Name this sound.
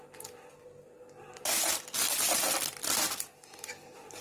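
plastic bag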